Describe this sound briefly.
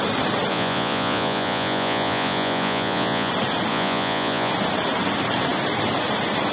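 River water rushing steadily over a small rapid.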